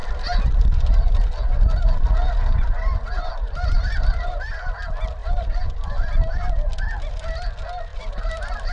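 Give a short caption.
A huge flock of snow geese calling overhead: a dense, unbroken clamour of many overlapping honks, with a low rumble underneath.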